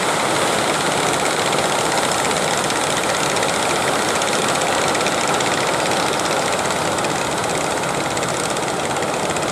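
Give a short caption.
A wooden fishing boat's engine running steadily, mixed with the constant wash of surf breaking on the beach.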